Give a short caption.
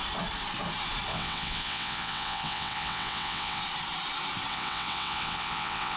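Steam locomotive working at low speed.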